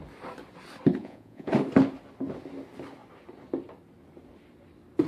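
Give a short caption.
Cardboard shipping box being pushed, nosed and mouthed by an English cream golden retriever: irregular clusters of scraping, knocking and rustling.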